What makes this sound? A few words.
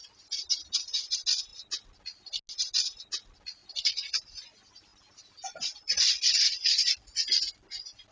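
bear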